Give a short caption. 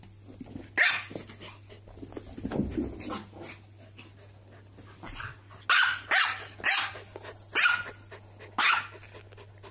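A corgi and a silky terrier squabbling over toys: short, sharp, high barks, three spaced out early.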